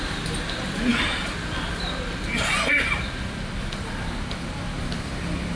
敦親公園, Da'an Dist. - Hot weather
Group of elderly people in the park, Hot weather
Da’an District, Taipei City, Taiwan